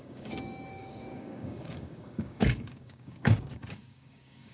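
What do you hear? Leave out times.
Car interior while driving: a steady low engine and road rumble.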